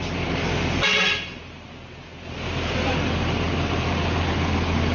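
A bus horn gives one short toot about a second in, over the steady low running of a bus engine as the bus pulls away.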